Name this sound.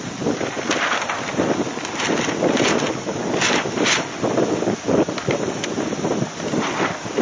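wind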